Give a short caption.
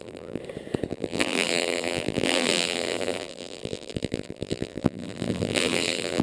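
Firework rockets launching in quick succession from a rack close by: hissing whooshes several times as rockets take off, amid many sharp cracks and bangs.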